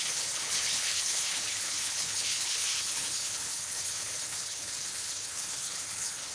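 Ground onion and ginger-garlic paste sizzling steadily in hot mustard oil in an iron kadhai as it is fried down (bhuna), easing off a little toward the end.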